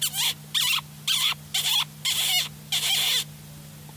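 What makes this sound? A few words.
mouth squeak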